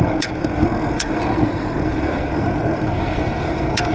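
Fat bike rolling along an asphalt road: a steady rumble of tyres and riding noise, with a few sharp rattling clicks from the bike, about half a second in, at one second and near the end.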